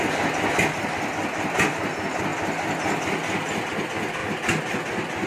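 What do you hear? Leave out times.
An engine or motor running steadily close by.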